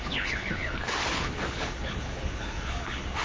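Small birds chirping in short, quick calls, with two brief scraping hisses, about a second in and again near the end, and a steady low hum underneath.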